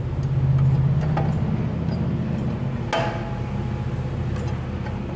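Landini tractor's diesel engine idling steadily, briefly louder about half a second in. A single sharp metallic clank about three seconds in.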